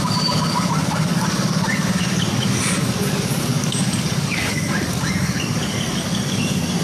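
Outdoor woodland ambience: birds calling in the background, an even trill at the start and then scattered short chirps, over a steady low hum.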